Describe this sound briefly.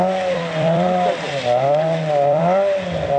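Peugeot 206 rally car's engine revving up and down in quick waves.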